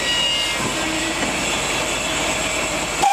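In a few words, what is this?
steam locomotive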